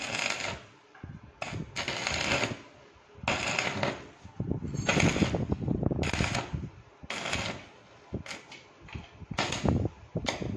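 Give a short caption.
Stick arc welding on steel square tubing.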